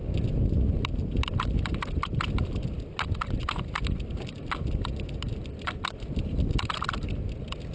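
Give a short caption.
Cyclocross bike ridden fast over a rough dirt and gravel course: a steady tyre-and-wind rumble with many irregular rattling clicks as the bike jolts over bumps.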